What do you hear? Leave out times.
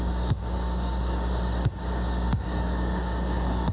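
SR-71 Blackbird's twin Pratt & Whitney J58 jet engines running at low power as the aircraft taxis: a steady low drone with a thin steady whine above it, broken by several brief dips in level.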